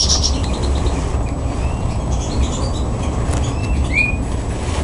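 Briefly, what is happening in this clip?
Eurasian bullfinches in a cage giving many short, soft piping call notes, over a steady low hum.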